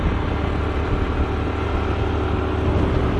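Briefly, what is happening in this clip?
Engine and road noise of a moving vehicle on a highway.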